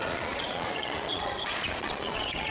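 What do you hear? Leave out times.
Badminton doubles play in a large sports hall.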